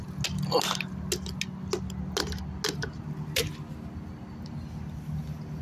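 Small hammer striking a block of ice, chipping it apart to free toys frozen inside: about nine sharp, irregularly spaced knocks in the first four seconds.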